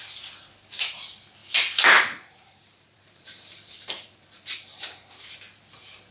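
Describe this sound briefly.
Flower stems and foliage being handled and worked into an arrangement: a string of short rustles.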